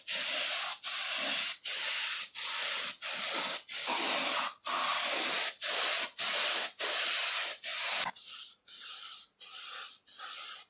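Aerosol spray can hissing in a run of short bursts, roughly one and a half a second, each starting and stopping sharply; the last six, near the end, are quieter.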